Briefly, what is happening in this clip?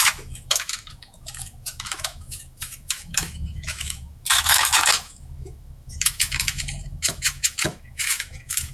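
Hand tools and metal parts clicking and scraping irregularly as the carburettor is screwed back onto a small petrol generator engine.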